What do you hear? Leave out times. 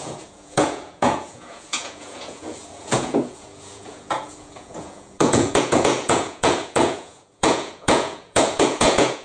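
Hammer driving nails to pin pre-formed GRP roof trim onto a timber batten.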